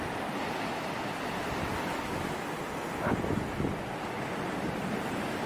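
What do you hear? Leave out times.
Ocean waves crashing and washing ashore.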